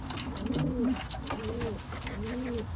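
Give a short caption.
Domestic pigeon cooing.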